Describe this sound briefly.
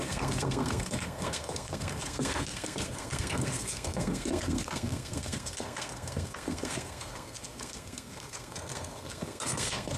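Miniature Jack Russell Terrier puppies scuffling about, their claws clicking and tapping on a wooden floor.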